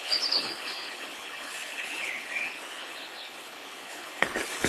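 Steady outdoor background hiss with a couple of faint bird chirps, and a few short clicks near the end.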